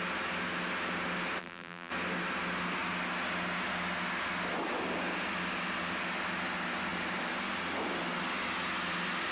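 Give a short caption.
Piper Seneca's twin piston engines and propellers droning steadily in the cockpit, with a regular pulsing throb, over a constant hiss.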